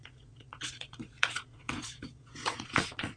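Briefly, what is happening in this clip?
A paper airplane's wing of letter-size paper being folded and creased by hand: an irregular string of soft crinkles, crackles and short rustling swipes, with a couple of brief pauses.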